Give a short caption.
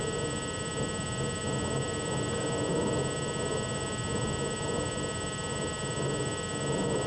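Steady electrical hum and thin high whine from the recording, over a faint low rumble of room noise; no distinct sound events.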